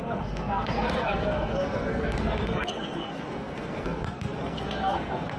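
A football being kicked and bouncing on a hard court: a few sharp thuds, the loudest about four seconds in, with players calling out.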